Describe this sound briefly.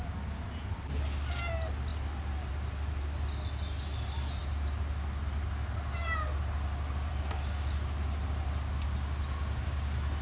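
Outdoor ambience of short bird chirps and calls over a low steady rumble.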